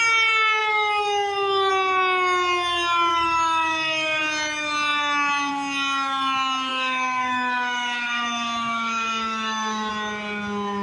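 Eclipse 8 outdoor warning siren winding down during a test: its tone, held steady just before, falls slowly and evenly in pitch and is still sounding at the end.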